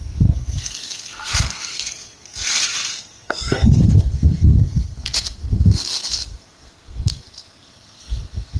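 Grass and reed stems rustling and brushing against a handheld phone as it moves through waterside vegetation, with a couple of sharp clicks and low handling bumps on the microphone.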